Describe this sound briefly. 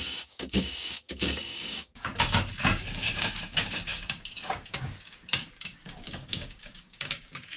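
Cordless power driver with a socket whining in several short bursts, backing out bolts on top of a Kawasaki 1500 four-stroke jet-ski engine's cylinder head.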